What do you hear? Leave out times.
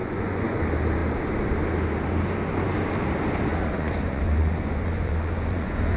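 Steady low rumble and hiss from a keychain spy camcorder's tiny microphone as the camera is carried about: handling and self-noise, with a few faint ticks.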